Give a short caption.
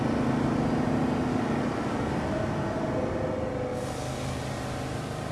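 New York City subway train standing at the platform with its doors open, humming steadily.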